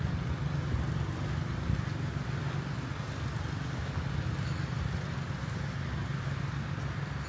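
Steady low rumble of road traffic: vehicle engines and tyres running by on a street.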